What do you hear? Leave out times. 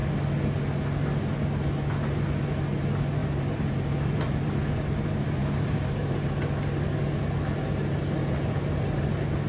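Indesit IDC8T3 condenser tumble dryer running.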